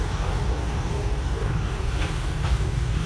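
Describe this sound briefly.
Diesel multiple-unit passenger train rolling through a level crossing, a steady rumble with wheel clicks over the rail joints.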